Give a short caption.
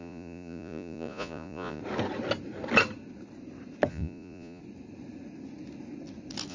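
Dry onion skin being peeled and torn by hand.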